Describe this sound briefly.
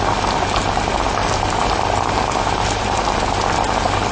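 Chilli cooking on the heat, bubbling with many small irregular pops, over a steady low hum.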